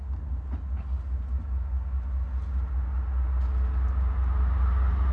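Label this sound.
diesel locomotive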